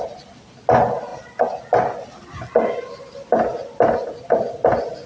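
Whiteboard marker writing on a whiteboard: about nine short, irregular knocks as the marker strikes and strokes the board, each dying away quickly.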